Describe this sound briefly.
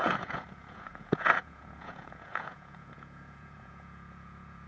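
Snowmobile engine idling steadily.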